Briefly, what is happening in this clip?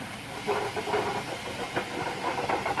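Food sizzling in a frying pan on a portable gas burner, a steady hiss.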